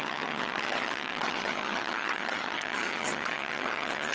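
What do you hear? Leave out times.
Propeller-driven aircraft engines droning overhead as several planes fly past, with scattered sharp cracks throughout.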